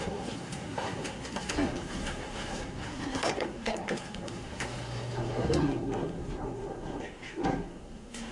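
Mitsubishi rope-traction passenger elevator (Elepet Advance V, 1991): a car-panel button clicks a few times about halfway through, then the two-panel centre-opening doors slide shut with a low rumbling hum.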